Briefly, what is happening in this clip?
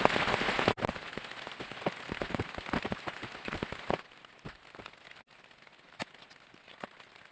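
Steady rain, a dense patter of drops.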